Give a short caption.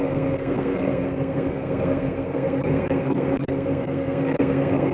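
Motorboat engine running steadily at speed while towing a tube rider, a constant even drone, with the rush of churning wake water underneath.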